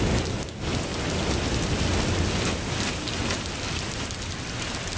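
Rain falling steadily in a thunderstorm, an even hiss with a low rumble beneath it and a brief lull about a second in.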